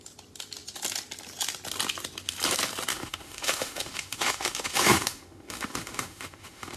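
Plastic wrapper of a 2020 Panini Mosaic NFL trading-card pack crinkling and tearing as it is ripped open by hand, with the loudest rip about four and a half seconds in.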